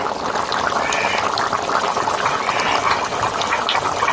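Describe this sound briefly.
Chicken curry simmering in a steel kadai over a fire: a steady bubbling with frequent small pops and spits.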